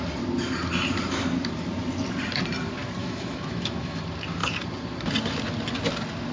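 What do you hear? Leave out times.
Kitchen noise: a steady low hum with scattered clicks and knocks, like utensils and cookware being handled.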